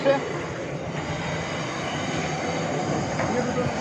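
Gas-fired rotating-drum puffed-rice (muri) roasting machine running with a steady mechanical hum and rush.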